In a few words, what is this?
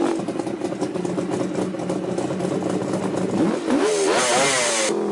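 motorcycle engine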